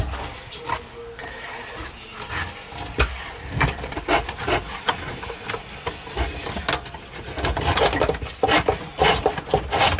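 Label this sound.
drain snake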